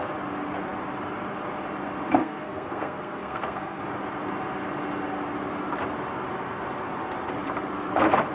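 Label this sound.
street ambience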